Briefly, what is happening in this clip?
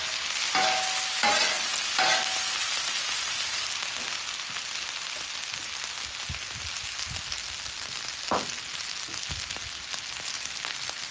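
Fried rice and vegetables sizzling steadily on a hot flat-top griddle.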